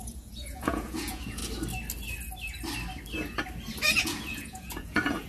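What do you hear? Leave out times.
Chickens clucking in short calls, with a few sharp clicks and a low steady hum underneath.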